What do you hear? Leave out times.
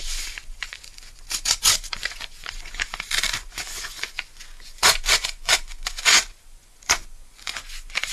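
Brown kraft paper and newsprint-style paper handled by hand: crumpled and rustled in irregular crinkling bursts, with sharper rips as the sheets are torn into smaller pieces. The crumpling is done to give the paper an aged, worn look.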